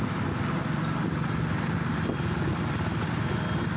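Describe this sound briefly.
Road traffic heard from a moving vehicle on a rain-wet street: steady engine and tyre rumble.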